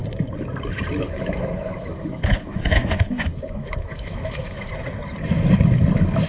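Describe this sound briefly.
Scuba diver breathing through a regulator underwater.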